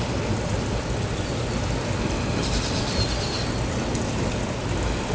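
Steady, quiet outdoor background noise, with a faint high bird call about three seconds in.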